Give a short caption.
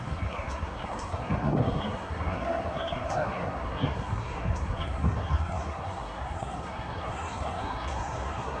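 Outdoor ambience full of short bird chirps and twitters, scattered throughout over a steady low background noise.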